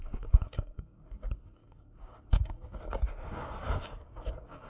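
Jet ski running over choppy water, heard through the handlebar-mounted action camera: irregular knocks and deep thumps as the hull and water strike, with a rushing hiss of spray swelling about halfway through.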